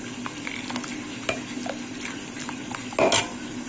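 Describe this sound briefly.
A metal spoon stirring thick tarhana soup in a stainless steel pot, with a few sharp clinks against the pot.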